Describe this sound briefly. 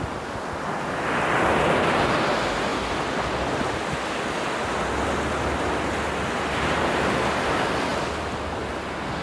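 Small waves breaking and washing up a sandy, shell-strewn shore, with wind buffeting the microphone.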